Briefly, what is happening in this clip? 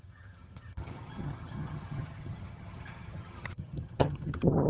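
Footsteps and wind noise while walking out to a Jeep Wrangler.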